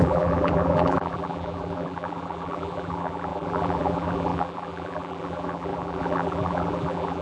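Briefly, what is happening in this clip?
Steady road and tyre noise heard from inside a vehicle cruising on a highway.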